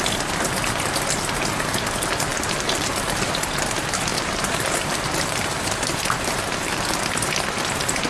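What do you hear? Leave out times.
Steady rain falling into a puddle: a constant hiss with many separate sharp drop ticks scattered through it.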